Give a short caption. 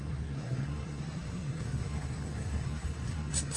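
Steady low hum of kitchen background noise.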